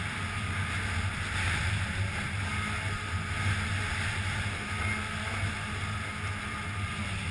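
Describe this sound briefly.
Polaris snowmobile engine running as the sled is ridden along.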